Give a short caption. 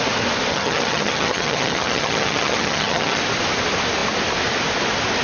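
Steady rush of a small waterfall cascading over rocks into a stream.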